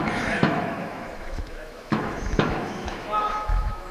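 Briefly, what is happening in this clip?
A basketball bouncing on a hard sports-hall floor, a series of irregularly spaced bounces as a wheelchair basketball player readies a free throw.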